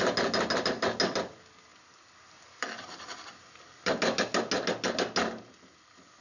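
Metal spoon scraping and clinking rapidly against an aluminium pot of frying onions, in two quick runs of several strokes a second, one at the start and one past the middle. Between the runs the onions sizzle softly.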